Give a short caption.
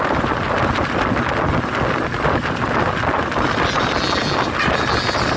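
Bus travelling at highway speed, heard from a window seat: a loud, steady rush of wind and road noise with frequent small rattles and knocks.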